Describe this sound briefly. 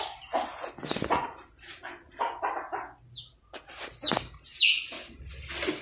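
Young country-chicken chicks giving scattered, falling peeps.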